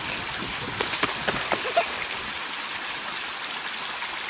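Shallow mountain creek running over rocks and logs: a steady rushing wash of water.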